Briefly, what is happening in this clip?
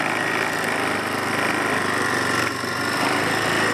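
Yamaha ATV engine running steadily under way at a constant pace, with a steady high whine over the engine noise.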